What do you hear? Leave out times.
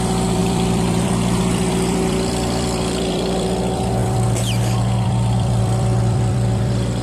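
1947 Farmall H's four-cylinder engine running steadily while the tractor carries a round bale on its front-end loader through deep mud.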